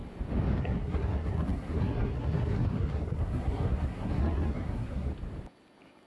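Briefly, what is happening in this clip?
Blizzard wind buffeting the microphone.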